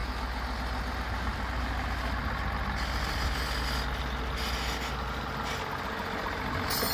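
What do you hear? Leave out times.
Budd RDC self-propelled diesel railcar running steadily at low speed as it rolls past.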